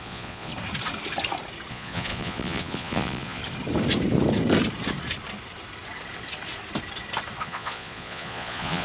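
Boat noise at sea: the twin Suzuki 175 outboard motors running low under a steady wash of water and wind, with scattered sharp clicks and a louder rush about halfway through.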